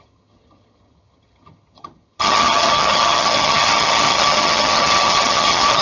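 A few light clicks, then about two and a half seconds in a cordless impact wrench starts hammering hard and steadily on a rusted exhaust clamp nut that is pretty seized up.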